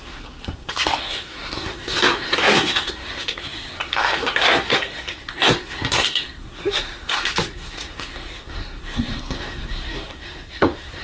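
A scuffle at close quarters: irregular short bursts of rustling and breathing, the loudest about four and a half seconds in.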